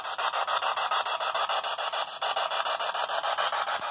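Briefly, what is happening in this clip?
Spirit box radio sweeping through stations: a steady hiss of static, finely chopped by the rapid station stepping.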